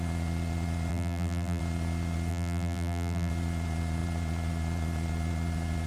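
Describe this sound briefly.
News helicopter's engine and rotor noise: a steady, unchanging drone with a strong low hum and several fixed higher tones.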